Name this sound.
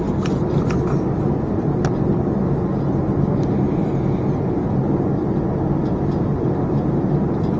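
drone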